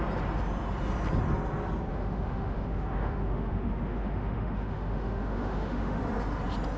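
Steady outdoor background noise: a continuous low rumble with a hiss over it and no distinct event.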